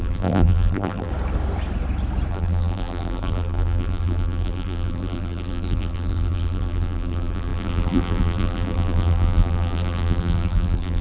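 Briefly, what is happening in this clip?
Small boat's outboard motor running at low speed as the boat moves along.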